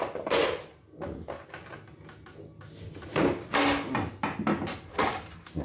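White plastic outer shell of a CNY E900 portable embroidery machine being pried off its frame: a handful of sharp plastic clacks and knocks as the snap clips let go, the loudest near the start and about four seconds in, with handling rustle between.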